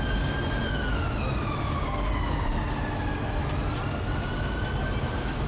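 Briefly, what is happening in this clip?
An emergency-vehicle siren in a slow wail.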